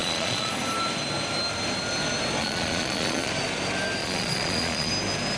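Airbus H160 twin-turbine helicopter running on the ground with its rotor turning: a loud, steady engine and rotor noise topped by a high turbine whine that rises slowly in pitch as the turbines speed up.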